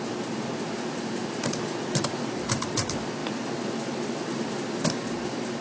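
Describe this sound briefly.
Computer keyboard keys tapped one at a time, slowly and irregularly, in scattered single taps and short clusters, as a long command is typed with one hand. A faint steady low hum runs underneath.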